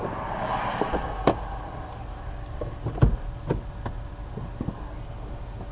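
Highway traffic passing close by, a swell of tyre and engine noise that fades after about two seconds, with several sharp knocks, the loudest about three seconds in.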